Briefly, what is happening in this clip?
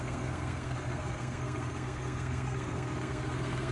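New Holland T7.210 tractor's diesel engine idling steadily.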